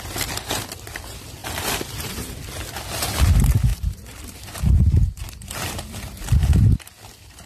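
Dry fallen leaves and twigs rustling and crackling as a hand rummages through the leaf litter, with three dull low thumps in the second half.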